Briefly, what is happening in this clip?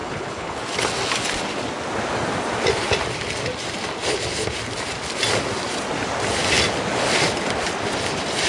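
Nylon wind-scoop fabric rustling and its plastic poles clicking and knocking as it is folded and pushed into its storage bag, over steady wind noise.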